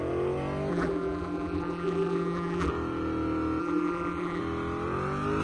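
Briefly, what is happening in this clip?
Dodge Charger's engine held at high revs through a burnout, its rear tyre spinning on the asphalt. The revs rise and fall several times.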